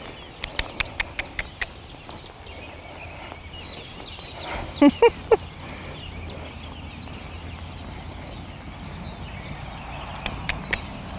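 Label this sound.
fowl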